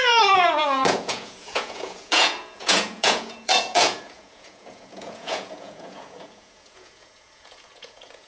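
A woman's voice in a long falling cry, then a metal ladle clanking repeatedly against a stainless steel cooking pot, about eight sharp knocks over three seconds, followed by softer stirring that fades away.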